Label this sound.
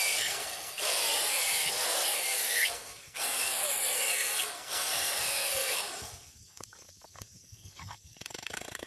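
drill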